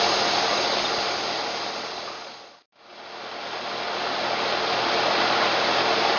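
Steady outdoor background hiss with no distinct events. It fades out to silence about two and a half seconds in and fades back in, the sign of an edit between two shots.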